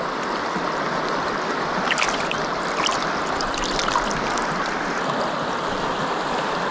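Shallow river current running steadily. A few small splashes and drips come about two to four seconds in as a landed fish is lifted from the water.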